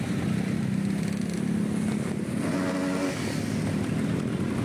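A procession of motorcycles riding slowly past, their engines running steadily, with a short higher-pitched tone a little past halfway.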